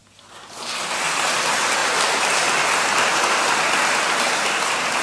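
Audience applauding. It starts in near silence, swells over about the first second, then holds steady and full.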